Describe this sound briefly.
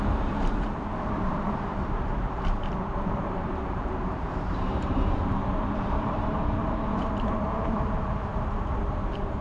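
Motor vehicle engine and road noise, a steady rumble with an engine tone that rises and falls now and then.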